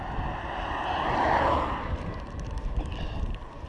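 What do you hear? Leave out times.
Wind buffeting a chest-mounted action camera's microphone while riding a bicycle on a paved road, a steady low rumble.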